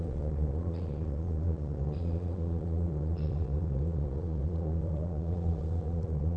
Beselich Niedertiefenbach, Ton - forest ambience /w distant sounds of work
Saturday early afternoon at the pond, distant sounds of work and maybe traffic
(Sony PCM D50, Primo EM172)